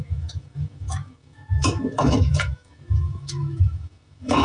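Metal ladle knocking and scraping against an aluminium pressure cooker as curry is scooped out and poured into a ceramic bowl: a few irregular clinks and taps, the loudest near the end.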